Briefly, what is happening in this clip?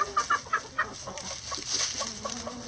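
Hens clucking as they forage.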